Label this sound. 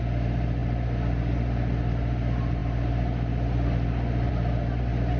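engine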